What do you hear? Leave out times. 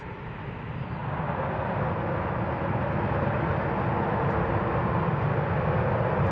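Twin Eurojet EJ200 turbofans of a Eurofighter Typhoon running up to full power for takeoff.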